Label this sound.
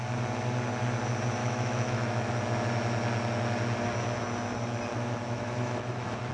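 quadcopter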